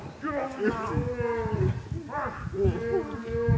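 Human voices calling out in long, drawn-out wordless shouts or cries, with shorter vocal sounds between them.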